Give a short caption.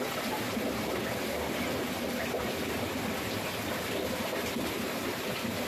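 Steady rain falling: an even hiss with a few faint drips.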